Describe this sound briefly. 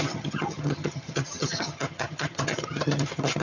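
Quick, irregular clicks and scrapes of a polyethylene welding rod being pressed and rubbed against a plastic kayak hull along a patched crack.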